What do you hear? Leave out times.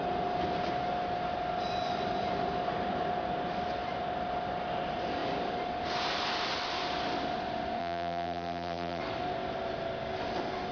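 G5 automatic turntable pallet wrapper running: a steady motor-and-drive hum with a constant mid-pitched whine.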